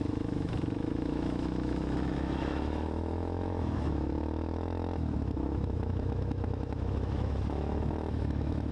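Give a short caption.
Quad bike engine heard from on board, running under throttle on a snowy track, its pitch rising and falling as the throttle is worked.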